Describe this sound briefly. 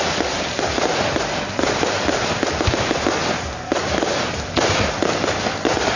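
Fireworks going off: a dense, unbroken crackle of many small bangs with no pause.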